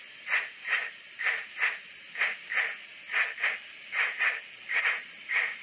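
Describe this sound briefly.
Steam exhaust chuffs from the DCC sound decoder of a Bachmann Double Fairlie model locomotive.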